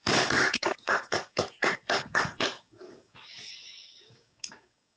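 Hand clapping, about ten quick, even claps over roughly two and a half seconds, from a single pair of hands.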